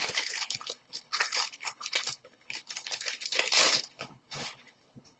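Upper Deck hockey card pack being torn open, its foil wrapper crinkling in a quick run of crackles that stop near the end.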